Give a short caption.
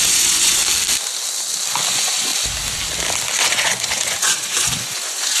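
Clinks, knocks and crinkles of a metal grill grate and an aluminium foil tray being handled on a charcoal grill.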